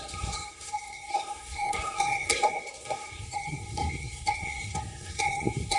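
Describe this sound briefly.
Bells on a large goat herd clinking and ringing continuously as the goats move and graze, many small strikes at a few fixed pitches overlapping. A low, uneven rumble runs underneath.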